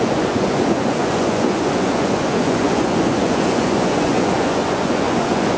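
River in flood, its swollen, muddy water rushing steadily under and past a bridge.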